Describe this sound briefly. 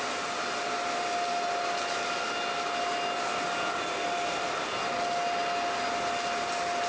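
Alfawise AR182BLDC cordless stick vacuum running with its brushless motor and motorized brush head: a steady high whine over rushing airflow as the head is pushed back and forth over a tile floor picking up debris.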